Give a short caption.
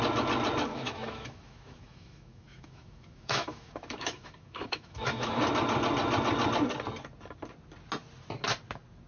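Electric home sewing machine stitching a seam.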